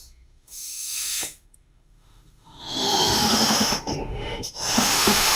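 A person blowing hard through a bendy drinking straw to inflate a balloon taped onto it. A short breath about half a second in, then from about three seconds long breathy blows with brief breaks between them as the balloon fills.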